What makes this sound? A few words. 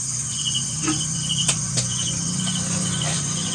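cricket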